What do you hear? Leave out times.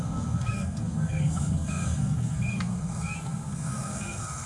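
RC 6x6 truck's electric motor and gearbox whining as it drives over grass with a loaded lowboy trailer.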